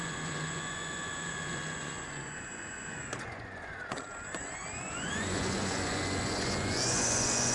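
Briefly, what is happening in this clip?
Durafly Tundra RC plane's electric motor and propeller heard from an onboard camera, running with a high whine whose pitch shifts with the throttle.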